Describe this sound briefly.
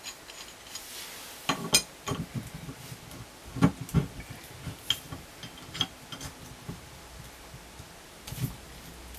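Metal pipe wrench working a threaded cap off a steel gas pipe: scattered metallic clicks and clinks.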